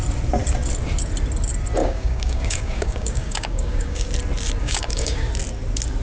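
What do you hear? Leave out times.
Cauliflower florets being cut apart on a boti, a curved iron blade on a stand. Scattered crisp snaps and clicks come as the stems are sliced, and cut pieces land in a steel plate.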